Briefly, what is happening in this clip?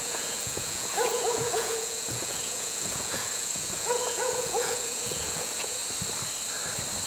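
An owl hooting again and again.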